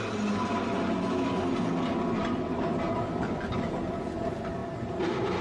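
London electric tram running along rails, with a steady whine and wheels clicking over the rail joints. A sharp clank comes near the end.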